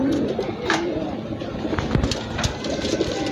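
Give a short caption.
Domestic pigeons cooing, low repeated coos, with scattered sharp clicks and taps.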